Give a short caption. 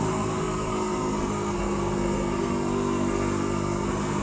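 Car engine running steadily under load, heard from inside the cabin.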